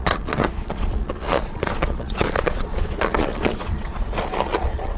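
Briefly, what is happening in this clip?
Small scissors snipping and scraping through packing tape on a cardboard shipping box, with irregular clicks and rustles as the box is handled.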